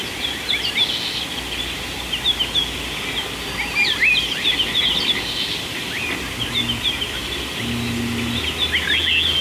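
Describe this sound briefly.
A chorus of many birds calling at once, a dense, continuous scatter of short, quick, falling high-pitched notes, over a low steady hum.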